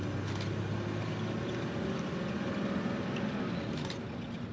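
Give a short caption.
Bus engine running and road noise heard from inside the moving bus, a low engine hum under a steady rush.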